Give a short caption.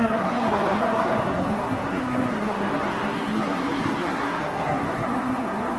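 Double-decker bus's diesel engine running as it moves off and drives past, with street traffic around it.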